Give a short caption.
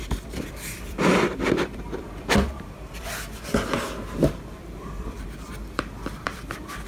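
Cardboard gift box and paper packaging being handled by hand: card sliding and scraping, paper rustling, and a few sharp taps.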